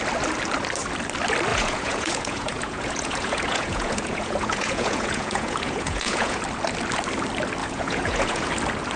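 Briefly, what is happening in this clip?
Wood bonfire crackling, with sharp irregular pops, over small waves lapping in gentle swells against a rocky lakeshore.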